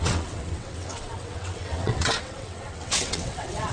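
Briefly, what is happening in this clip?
Clinks and taps of long chopsticks and a wire-mesh strainer against metal pots and plastic bowls at a noodle stall, a dozen or so sharp strikes scattered through. Under them run a low steady rumble and background voices.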